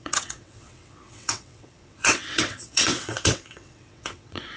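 Scattered sharp clicks and taps of a small screwdriver and hard plastic parts as a tiny screw is worked out of an infrared thermometer's plastic housing, the loudest cluster about two to three and a half seconds in.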